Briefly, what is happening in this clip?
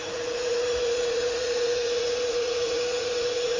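STIHL SEA 20 battery handheld vacuum running, its motor giving a steady whine at one pitch over a rush of air.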